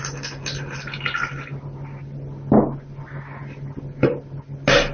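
Warm water trickling from a glass jar into a plastic cup, stopping a couple of seconds in, then three sharp taps of an egg being cracked against the cup.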